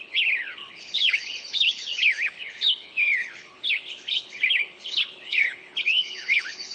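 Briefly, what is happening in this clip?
Small songbirds chirping in a dense, continuous stream of short downward-sweeping chirps.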